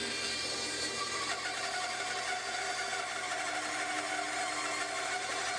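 Bandsaw, its upper blade guide removed, running and sawing through a 7.5-inch locust log fed on a milling sled: a steady mechanical running sound, with a new steady tone coming in about one and a half seconds in.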